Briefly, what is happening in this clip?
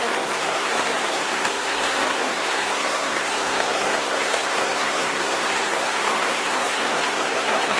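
Torrential rain falling steadily, a dense even hiss of downpour with faint scattered drop ticks.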